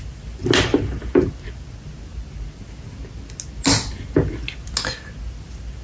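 A handful of short, sharp clicks, the loudest about four seconds in, from hands working wires into orange-lever wire connectors to join two trailer brake magnets in series for a meter reading.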